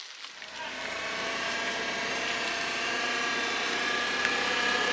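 Toyota LPG forklift running, a steady engine sound that starts about half a second in and grows louder over the next second.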